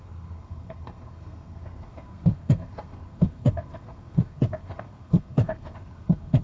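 Battery swap station machinery working beneath the car, heard from inside the cabin: a faint steady hum, then from about two seconds in five pairs of dull knocks, roughly one pair a second.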